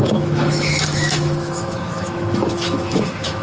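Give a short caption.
Light wooden knocks and taps as thin wooden slats are picked up and laid across a wooden stool frame.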